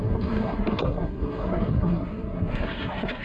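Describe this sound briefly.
Water lapping and sloshing against a stand-up paddleboard, with wind buffeting the camera microphone and scattered small knocks and rustles.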